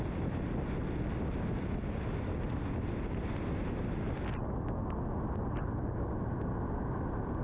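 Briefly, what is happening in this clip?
Steady road and wind noise from a car driving at speed, a loud low rumble.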